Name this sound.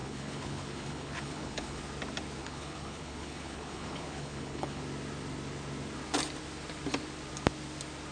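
jeweller's saw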